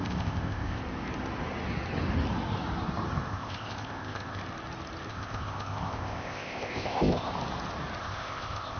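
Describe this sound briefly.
City road traffic: a steady rush of cars and tyre noise.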